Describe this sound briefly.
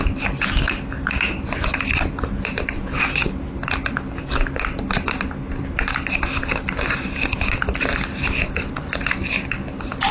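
Segmented plastic slug fidget toy being bent and twisted close to the microphones, its jointed segments making rapid, irregular small clicks and crackles.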